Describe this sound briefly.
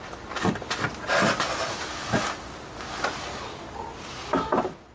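Wooden knocks, bumps and clicks as a homemade pine table is lifted, tipped on edge and fitted to a hinged wooden board, with the boards knocking on a wooden floor deck.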